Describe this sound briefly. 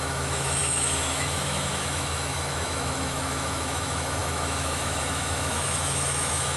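Mobile crane's diesel engine running steadily under a hoisting load.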